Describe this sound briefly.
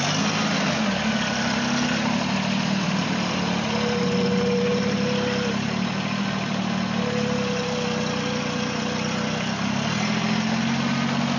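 Kubota BX2380 sub-compact tractor's three-cylinder diesel engine running as the tractor is driven slowly.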